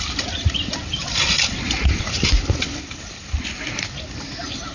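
Footsteps and hoof steps of sheep and goats on a grassy path, with scattered rustling and crackling of brush; a heavier thump about two seconds in.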